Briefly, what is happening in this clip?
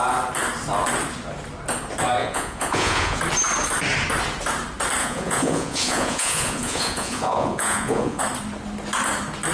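Table tennis ball being hit back and forth with rubber-faced bats and bouncing on the table during rallies: a run of sharp, hollow clicks.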